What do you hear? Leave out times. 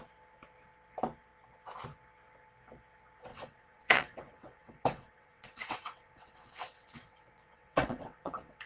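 Hands handling trading cards, card packs and a cardboard box on a tabletop: irregular clicks, taps and rustles of differing loudness, with no steady rhythm.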